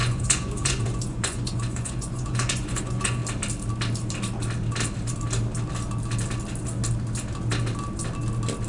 France, Auvergne, snowmelt, water
Moulins, France, 29 December 2010, 01:00